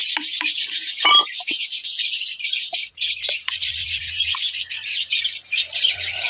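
Birds chirping, with short calls scattered throughout and a louder call about a second in, over a steady high-pitched hiss.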